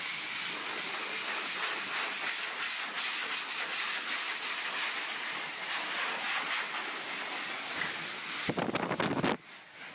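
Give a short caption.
An electric motor blows air through a hose held against a thick dog coat: a steady rush of air with a thin high whine on top.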